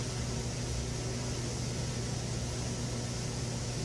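Steady low hum under a constant hiss, the background noise of a small interview-room recording.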